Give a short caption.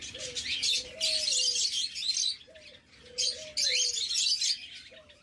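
Caged doves cooing in low, drawn-out notes that rise and fall, over a steady chatter of high chirps from small cage birds.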